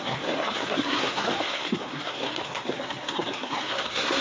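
A hooked sockeye salmon thrashing and splashing in shallow water as it is dragged to the gravel bank, over the steady rush of the river.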